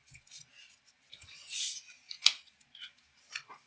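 Trading cards being handled on a table: faint scattered clicks and taps, a short swish about two seconds in, and the sharpest click about two and a half seconds in.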